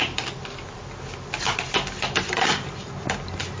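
A deck of round cardstock oracle cards being shuffled by hand: a run of quick papery clicks and flicks, densest in a burst around the middle, with a few single ticks before and after.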